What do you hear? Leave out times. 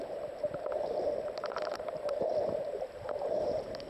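Muffled underwater noise picked up by a camera submerged in shallow sea water: a steady dull wash with gurgling and many scattered sharp clicks and crackles.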